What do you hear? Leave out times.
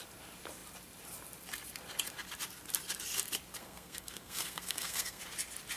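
Crinkling of foil-wrapped chocolates and a plastic candy bag being handled, with small taps and rustles of paper card stock as the candies are pushed into a paper box.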